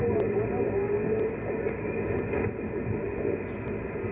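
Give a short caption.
Amateur HF transceiver's speaker in single-sideband receive on the 17-metre band: a steady hiss of band noise, cut off above the voice range, with a weak signal barely showing through it.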